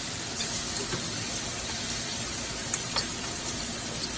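Red snapper pieces searing in hot oil in a metal pot: a steady sizzle with a few faint scattered clicks, as the pieces are turned with a metal spatula.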